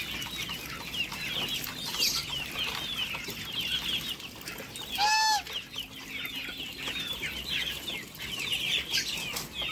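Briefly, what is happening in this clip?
Flock of domestic geese and muscovy ducks feeding, with a steady high chatter of small calls throughout.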